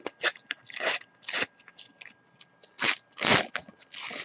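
A paper sticker packet being torn open and its wrapper crinkled: a run of irregular crackly rustles, the loudest about three and a half seconds in.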